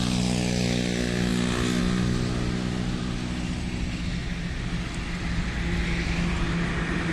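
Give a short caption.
A motor vehicle's engine approaching and passing close by.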